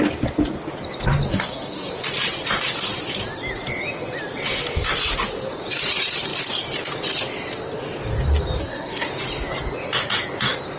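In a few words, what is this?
knife chopping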